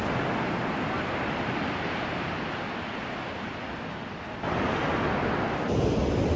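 Sea waves breaking and washing up the beach, a steady rushing that steps louder about two thirds of the way through and again near the end.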